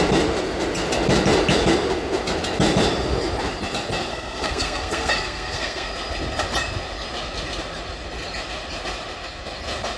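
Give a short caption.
New York City subway train running past at a steady speed.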